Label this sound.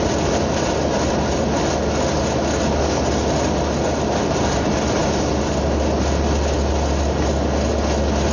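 car interior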